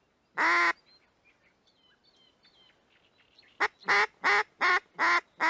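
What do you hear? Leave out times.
Loud duck quacking in the pattern of a mallard hen's call.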